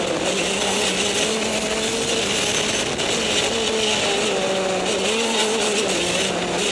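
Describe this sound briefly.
Go-kart engine heard from on board, its pitch rising and falling as the kart accelerates and lifts through corners, over a steady high hiss.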